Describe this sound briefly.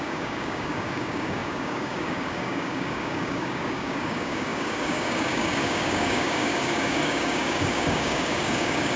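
Running noise of a Moscow metro 81-765.2 'Moskva' car heard from inside the passenger saloon, a steady rumble with wheel and rail noise.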